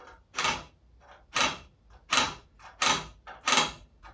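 Marking out square steel tubes for length against a square: about six short scratching strokes, roughly one every three-quarters of a second.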